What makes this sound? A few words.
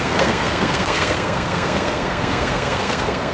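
waves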